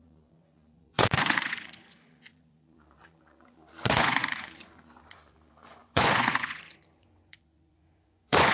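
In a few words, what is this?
pistol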